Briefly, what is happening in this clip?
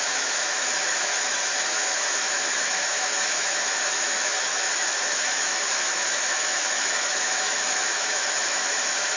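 AEG 640 front-loading washing machine running through its prewash, giving a steady, even hiss with no pauses.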